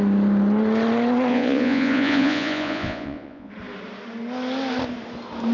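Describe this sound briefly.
Supercharged V6 engine of a Lotus Exige rally car driven hard, its note climbing and dropping again and again through gear changes and braking, with short dips in loudness between bursts of throttle.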